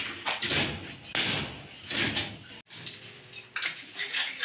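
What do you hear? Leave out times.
Construction work.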